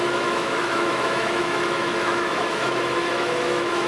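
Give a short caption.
Motorboat engine running steadily, a continuous drone that holds its pitch.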